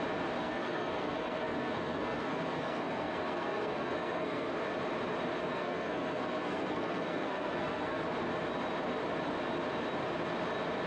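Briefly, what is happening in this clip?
Baby Axelson engine lathe running under power as the tool takes a continuous cut along an aluminum bar, peeling off stringy chips. It makes a loud, steady machine noise with a few steady whining tones.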